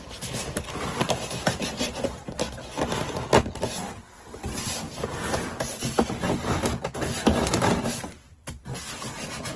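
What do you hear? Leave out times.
Styrofoam packing scraping and rubbing against a cardboard box as it is pulled loose, with irregular knocks and rustles throughout.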